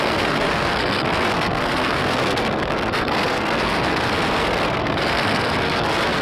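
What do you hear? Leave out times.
Strong wind blasting the microphone over breaking ocean surf, a loud, steady roar of noise.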